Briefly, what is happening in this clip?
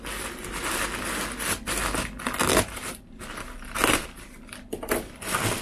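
Black plastic courier mailer bag being cut and torn open and crinkled as a boxed item is pulled out of it: irregular plastic crinkling and tearing with short pauses.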